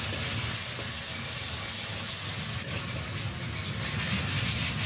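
Masala paste of ginger, garlic, chilli and ground spices sizzling steadily in hot oil in a pan as it is stirred and fried down, with a light click about two and a half seconds in.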